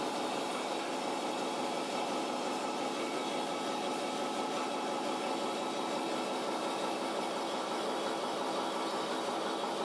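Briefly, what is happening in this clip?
Milling cutter on a CNC machining centre's horizontal spindle taking a heavy, high metal-removal-rate cut in a metal workpiece: a loud, steady pitched whine from the cutter teeth over a grinding rasp, unchanging as the cut goes on.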